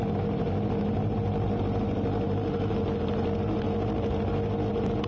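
Engine held at high, steady revs during a burnout, the rear tyre spinning in place on the stand. The sound is loud and constant, with no let-up or gear change.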